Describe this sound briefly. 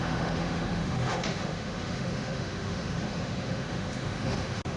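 JCB 3DX backhoe loader's diesel engine running steadily while the backhoe arm digs, with a few short knocks from the digging.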